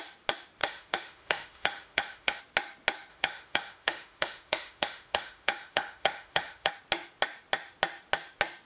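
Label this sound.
hammer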